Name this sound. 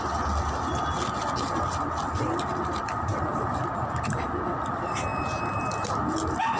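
plastic bag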